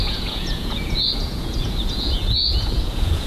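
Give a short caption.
Outdoor ambience on a small boat on a river.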